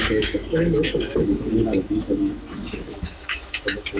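Low murmur of voices in a classroom, with scattered light clicks from a laptop's keys or trackpad.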